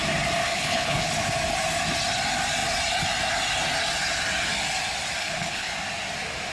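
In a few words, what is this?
steam locomotive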